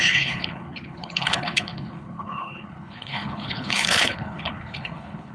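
Nylon tent fabric rustling and crinkling as it is handled, with scattered small clicks and a louder rustle about four seconds in.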